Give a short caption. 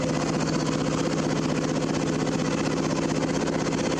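Poulan riding mower engine running steadily as the mower drives through floodwater.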